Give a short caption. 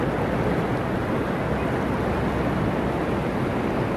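Shallow river running fast over boulders: a steady, even rush and gurgle of water.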